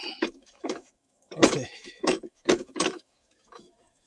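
The telescoping metal frame of a Segway go-kart conversion kit being pulled out to its longest setting: a string of sharp knocks and rattles as the rails slide and clack.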